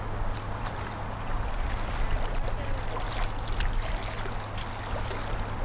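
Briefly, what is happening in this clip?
Engines of the Project 588 river motor ship Aleksey Tolstoy droning steadily as it passes.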